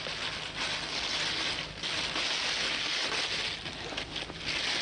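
A clear plastic bag crinkling and rustling as a garment is pulled out of it, loudest a little past the middle.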